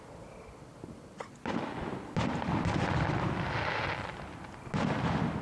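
Aerial fireworks shells bursting overhead: three sharp booms about one and a half, two and four and a half seconds in, each trailing off with a long rumble, the loudest around two and a half seconds in.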